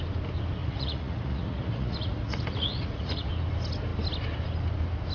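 Small birds chirping: short, high calls dotted through, some sliding in pitch, over a low steady rumble.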